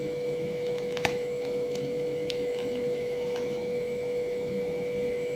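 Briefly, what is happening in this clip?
A steady humming tone held at one mid pitch, like an electrical hum.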